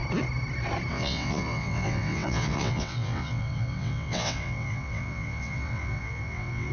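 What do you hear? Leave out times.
Handling noise from a phone being worked in among engine-bay parts.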